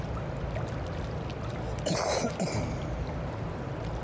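A man clears his throat with a quick run of three short coughs about two seconds in, over a steady low background rumble.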